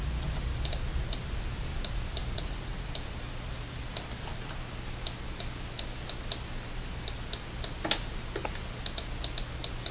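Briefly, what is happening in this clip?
Scattered light clicks from a computer mouse and keyboard, irregularly spaced, over a faint steady low hum.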